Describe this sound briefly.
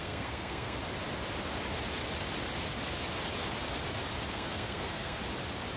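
Wind blowing through the leaves of a tree canopy.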